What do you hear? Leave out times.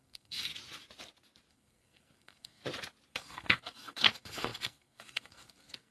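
Glossy comic-book pages being turned by hand: about four rustles of stiff paper, with small clicks and taps between them.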